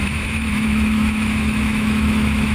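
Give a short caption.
Onboard sound of a Reynard single-seater's 3.5-litre V6 race engine, pulling up through the revs and dropping sharply at several upshifts.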